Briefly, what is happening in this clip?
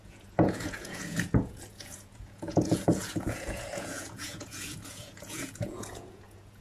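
Knife cutting and scraping along a large salmon as it is filleted: wet slicing and scraping noises that come and go, with a sharp knock now and then.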